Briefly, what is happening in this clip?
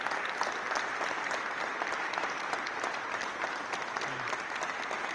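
Audience applauding, starting suddenly and going on steadily and loudly as a long ovation.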